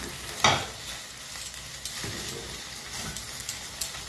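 A spatula stirring and scraping a thick prawn and ginger paste around a non-stick frying pan, over a steady low sizzle of frying. A sharper scrape about half a second in is the loudest sound, with a few softer scrapes after it.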